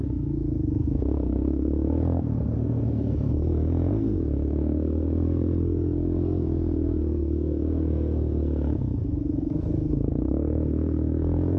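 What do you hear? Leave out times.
Yamaha Warrior 350 quad's freshly rebuilt single-cylinder four-stroke engine running under load on its break-in ride, its pitch rising and falling as the throttle is worked.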